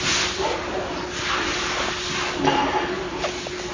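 A child drinking from a plastic bottle of iced tea: faint sips and breaths, with a short hum-like vocal sound just before the three-second mark. A faint steady hum runs underneath.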